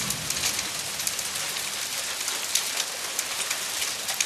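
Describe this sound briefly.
Hail mixed with heavy rain pelting the ground, a steady dense patter of countless small ticks.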